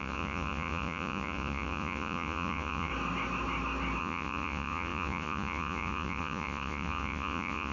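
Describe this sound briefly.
Japanese tree frogs calling in a dense, continuous chorus of rapid, quacking pulses.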